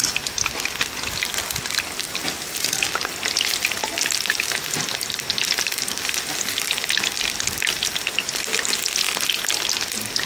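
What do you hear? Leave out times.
Batter-coated egg pakoras deep-frying in hot oil in a steel kadhai: a steady sizzle with dense crackling.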